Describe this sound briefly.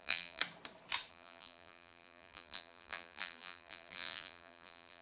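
Hand tools clicking and clinking against metal while the head bolts of a Saturn S-Series engine are being torqued.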